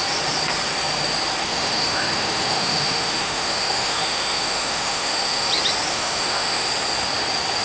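Steady, high-pitched chorus of insects in the swamp, a continuous shrill drone with a second, lower band that wavers slightly.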